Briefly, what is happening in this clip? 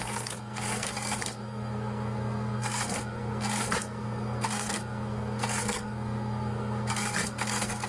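Teletype Model 15 teleprinter clattering in quick runs as a message is typed and printed, over the steady hum of its running motor.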